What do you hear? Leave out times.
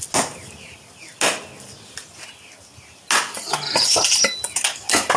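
Hatchet splitting firewood on a wooden chopping block.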